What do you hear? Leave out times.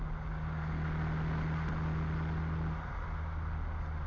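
Cabin noise of a car at highway speed.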